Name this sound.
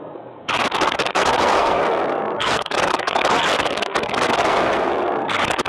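pistol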